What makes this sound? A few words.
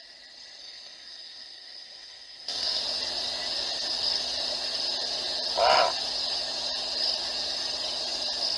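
insects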